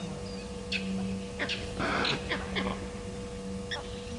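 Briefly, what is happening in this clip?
Bush birds calling: many short high chirps and whistles.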